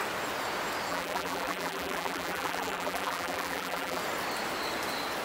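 Steady light rain falling in wet native bush, with a few sharper drips, the loudest just after the start, and faint high bird calls now and then.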